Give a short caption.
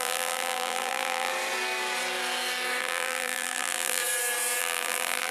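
Several pocket bikes' small two-stroke engines racing at high revs. Their overlapping pitches rise and fall as the bikes accelerate out of and brake into the corners.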